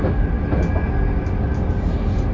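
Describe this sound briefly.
Low, steady running rumble of a Caledonian Sleeper Mark 5 carriage on the rails, heard from inside the car, with scattered light ticks.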